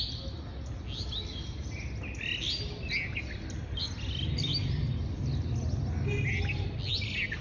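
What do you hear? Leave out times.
Small birds chirping with many short, quick chirps in scattered bunches, over a faint low hum.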